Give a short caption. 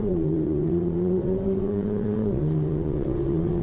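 Mercedes-AMG A45's 2.0-litre turbocharged four-cylinder engine under full-throttle acceleration from a standstill to about 240 km/h, heard from inside the cabin. The engine pitch climbs in each gear and drops at five quick upshifts.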